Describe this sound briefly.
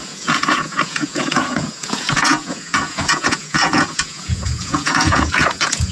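Food-preparation handling noises: irregular knocks, taps and scrapes of utensils and ingredients.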